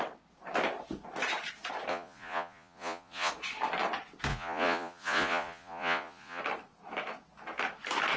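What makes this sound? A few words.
cat toy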